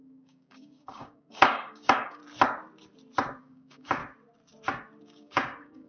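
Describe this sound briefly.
Knife chopping a half head of lettuce on a cutting board.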